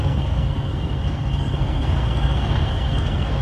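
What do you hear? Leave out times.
Class 20 diesel-electric locomotives' English Electric engines running as the locomotives move slowly. The engines give a steady low rumble with a steady high whistle over it.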